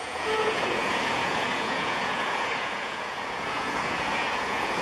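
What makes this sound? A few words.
train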